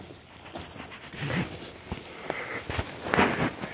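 Footsteps crunching and swishing through dry grass, with a few louder steps later on.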